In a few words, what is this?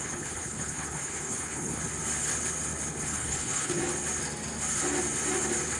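bandsaw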